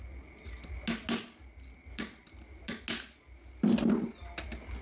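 Sharp taps of a hand tool striking a standing fan's motor housing while it is being dismantled: about five crisp strikes, some in quick pairs, then a duller knock near the end.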